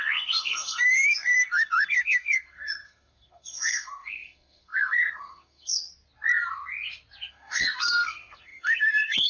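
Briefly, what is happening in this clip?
White-rumped shama (murai batu) singing loudly: a long run of varied whistled phrases, with quick rising and falling notes and fast trills, broken by short pauses.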